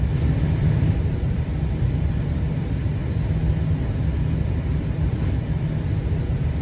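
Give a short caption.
Steady low rumble in the cockpit of an Airbus A320 taxiing on the apron, even in level throughout.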